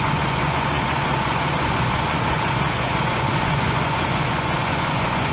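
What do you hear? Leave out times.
International MaxxForce 10 9.3-litre inline-six turbo diesel in a 2008 International 7500 bucket truck, idling steadily, with a steady high whine over the engine note.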